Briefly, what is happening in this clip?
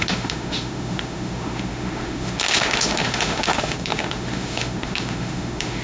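Plastic bag of shredded cheese crinkling as a hand reaches in and sprinkles the cheese.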